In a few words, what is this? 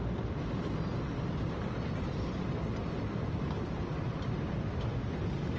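diesel locomotive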